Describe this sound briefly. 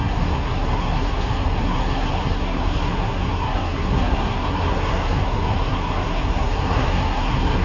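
Steady, unchanging low rumble under an even hiss, with no distinct events.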